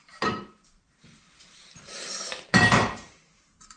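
Metal angle stock being handled and knocked together: a couple of light knocks, a short scrape, then one loud clank with a brief metallic ring about three-quarters of the way through.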